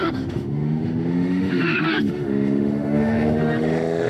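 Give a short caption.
Several dogs play-fighting.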